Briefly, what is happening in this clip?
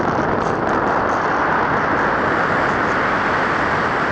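Steady, loud rush of airflow over the microphone of an action camera riding on a radio-controlled model plane in flight, with small rises and falls in level as the plane manoeuvres.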